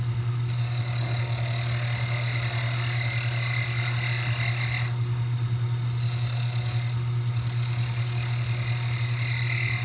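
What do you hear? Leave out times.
Wood lathe running with a steady motor hum while a chisel cuts a small spinning wooden thimble.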